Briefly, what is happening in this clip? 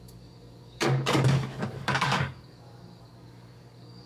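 Irregular clattering and thunks of gear being handled and dropped into a plastic storage tub, in bursts with short pauses between them, ending with the plastic lid being put on.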